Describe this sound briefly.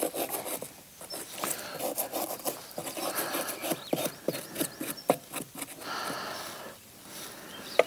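Small hand brush scrubbing blue-green corrosion off a battery cable's terminal lug.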